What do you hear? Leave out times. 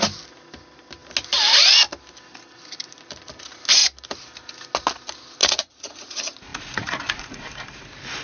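Scattered clicks and taps of screws, screwdrivers and wires on a plastic terminal strip and motor contactor during wiring.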